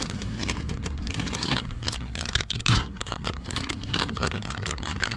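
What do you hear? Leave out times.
Hands rummaging in a tackle bag and crinkling a plastic soft-bait package: a dense, irregular run of rustles and crackles over a steady low rumble.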